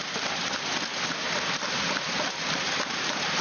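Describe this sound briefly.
Crowd applauding steadily, a thick even patter of many hands clapping.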